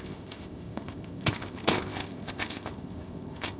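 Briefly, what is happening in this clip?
Scattered faint clicks and crunches over a low background.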